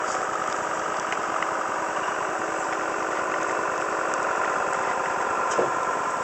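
A steady mechanical hum with faint even tones throughout, and a single soft knock about five and a half seconds in.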